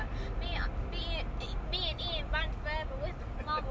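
A child's high voice in short sung and spoken phrases over the steady low rumble of a car cabin.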